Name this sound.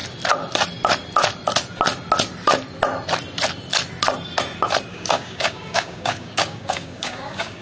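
mortar and pestle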